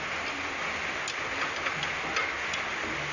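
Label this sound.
hand tool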